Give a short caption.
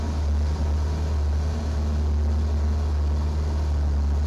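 Vehicle engine and road noise heard from inside the cab while driving.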